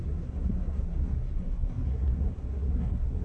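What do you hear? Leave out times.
Steady low rumble of wind buffeting an action camera's microphone, with irregular crunching and clicking as the wearer moves slowly over packed snow; a faint steady hum sits underneath.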